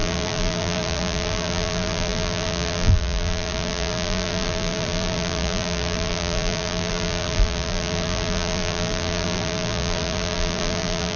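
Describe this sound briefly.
Room tone: a steady hiss under a steady electrical hum of a few tones.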